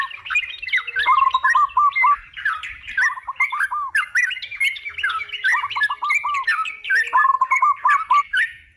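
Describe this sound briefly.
Yellow-vented bulbuls (trucukan) chattering and singing in a dense, continuous stream of bubbling calls, broken by rapid runs of repeated notes.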